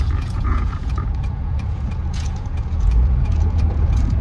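Car driving, heard from inside the cabin: a steady low road-and-engine rumble with scattered light clicks and a heavier bump about three seconds in.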